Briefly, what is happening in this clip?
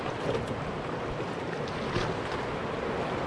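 Rushing whitewater around an open canoe running a river rapid.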